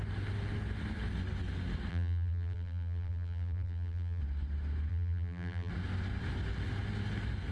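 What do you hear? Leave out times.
Race truck engine heard from the onboard camera, running at racing speed, the note swelling and easing in turn.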